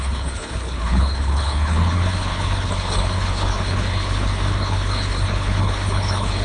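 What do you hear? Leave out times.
Komatsu D53A crawler bulldozer's diesel engine running steadily while it pushes soil with its blade.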